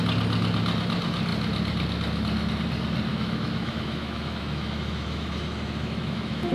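Electricity generators running with a steady low engine hum.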